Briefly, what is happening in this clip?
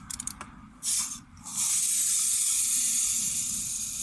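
Small plastic wind-up toy cat. Its knob is turned in short bursts of clicking.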